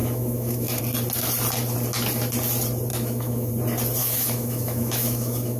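A man biting and chewing a strip of beef jerky: scattered short wet, tearing mouth sounds over a steady low hum from a clothes dryer running.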